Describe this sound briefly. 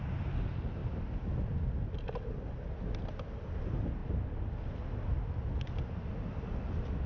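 Wind buffeting an action camera's microphone while cycling, a steady low rumble with road traffic noise under it. A few brief sharp ticks stand out.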